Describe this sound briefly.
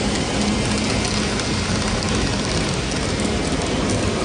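Model trains running on the layout track: a steady rattling hiss of small wheels on rail, over a steady low hum.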